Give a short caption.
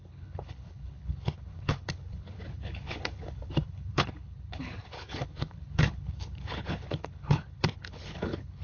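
Plastic water bottle being flipped, knocking and clattering onto concrete again and again: a run of sharp, irregular knocks.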